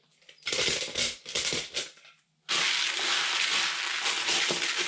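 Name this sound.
fishing pellets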